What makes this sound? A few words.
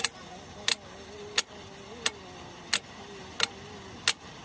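hammer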